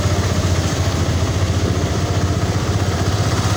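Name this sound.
motorcycle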